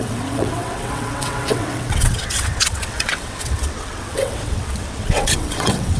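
Soft clucking of chickens, then a series of sharp metal clanks and knocks as the door of a rusty sheet-iron wood stove is handled and firewood is laid in its firebox.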